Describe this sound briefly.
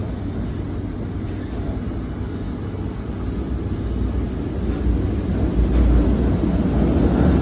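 London Underground S8 Stock train heard from inside the carriage while running in tunnel.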